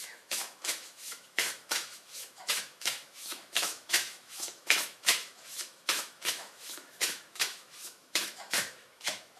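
A deck of oracle cards being shuffled by hand: a steady run of short swishing strokes, about three a second.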